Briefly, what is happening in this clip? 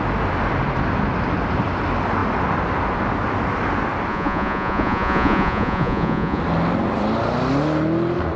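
Supercar engines in street traffic.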